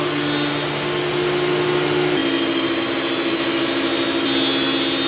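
Benchtop thickness planer running with its dust extraction while it planes old floorboards. It makes a steady mechanical drone, and its motor note drops and shifts a few times as boards pass through the cutterhead under load.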